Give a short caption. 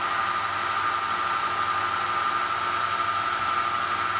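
Metal lathe running steadily while a tool turns a bar of graphite-filled PTFE stock for piston rings. It gives a strong high gear whine over a low motor hum.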